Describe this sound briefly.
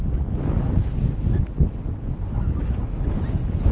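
Wind buffeting the microphone of a GoPro-style action camera while skiing downhill, with the skis hissing and scraping through chopped-up powder snow.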